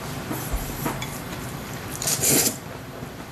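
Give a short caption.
Chef's knife slicing pickled radish on a plastic cutting board.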